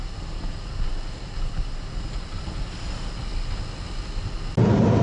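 Wind and road rush from a motorcycle on the move, the engine barely heard beneath it. Nearly five seconds in it cuts suddenly to a much louder, steady engine running.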